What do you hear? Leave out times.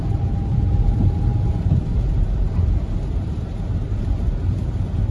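Car driving on a rain-wet road, heard from inside the cabin: a steady low rumble of engine and tyres on wet pavement.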